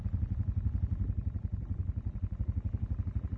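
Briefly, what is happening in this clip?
A vehicle engine running with a steady low drone.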